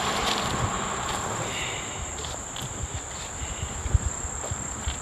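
Steady high-pitched drone of insects such as crickets in summer vegetation, over a low rumble of distant road traffic, with light rustling and a few soft knocks of someone walking through brush.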